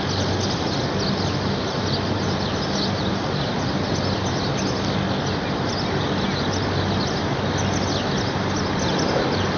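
Outdoor city ambience: a steady hum of traffic with a low machine drone under it, and many short high bird chirps all through.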